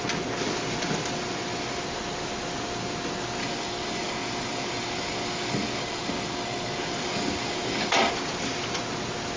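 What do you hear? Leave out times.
Metal bar clamps being positioned and tightened.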